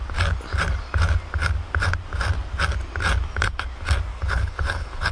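Knife blade scraping the outer bark of a dead silver birch in quick repeated strokes, about two or three a second, raising fine shavings for tinder.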